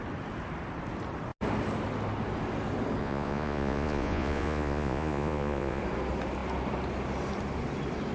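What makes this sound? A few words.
ambient noise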